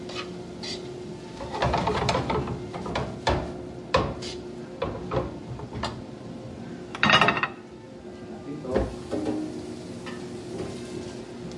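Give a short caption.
Metal tongs tossing and stirring vegetables in a nonstick skillet: irregular clinks and clatters against the pan.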